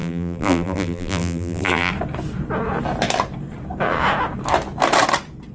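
Plastic takeout packaging being handled: a styrofoam box and a clear plastic dome lid crinkling and clicking in short irregular bursts.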